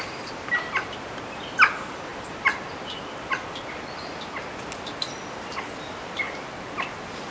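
A dozen or so short, sharp chirps from an animal in the trees, coming irregularly about once a second, each dropping slightly in pitch, the loudest about one and a half seconds in, over a steady faint hiss of forest background.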